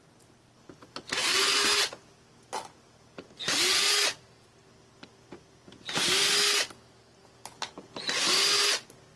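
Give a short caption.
Power drill with a number 2 Phillips bit backing screws out of a turntable's bottom cover.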